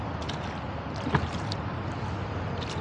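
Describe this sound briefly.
Oars of a small rowboat dipping and pulling through river water.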